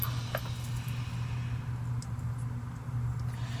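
Steady low background hum, with a few faint clicks and light rustling as a small wrapped ornament is handled and opened.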